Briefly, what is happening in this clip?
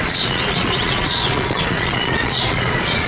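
Muscovy ducklings peeping.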